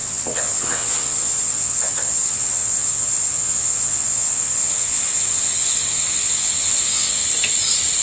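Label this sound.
measuring tools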